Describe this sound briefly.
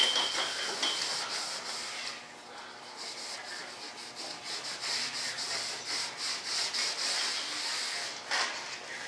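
Cloth rag buffing mold wax off a smooth white mold surface in brisk back-and-forth strokes: a dry, hissing rub that swells and fades with each stroke.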